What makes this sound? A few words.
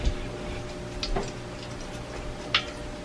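clicks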